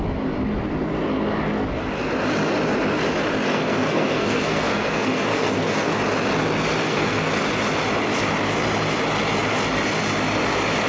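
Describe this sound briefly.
de Havilland Canada Dash 8 turboprop taxiing at low power: a steady drone from its two turbine engines and spinning propellers.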